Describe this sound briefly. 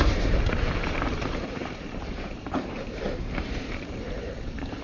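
Full-suspension mountain bike ridden fast down a dirt trail: tyres rumbling over dirt and roots, with the frame and drivetrain rattling and knocking over bumps and wind buffeting the helmet-camera microphone.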